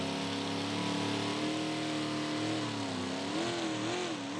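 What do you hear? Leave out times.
A competition pulling vehicle's engine at full power through a pull: a loud, high engine note that climbs as the run gets going, wavers briefly, holds.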